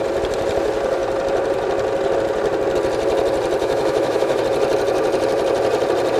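Janome electric sewing machine running at a steady speed, stitching the binding onto a quilt's edge.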